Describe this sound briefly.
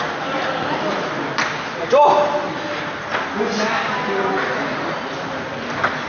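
Table tennis ball clicking off paddles and the table in rallies: sharp, irregularly spaced ticks over a steady background of many people talking.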